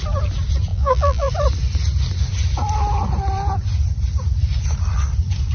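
Backyard hens clucking: a quick run of short clucks about a second in, then one longer held call near the middle, over a steady low rumble.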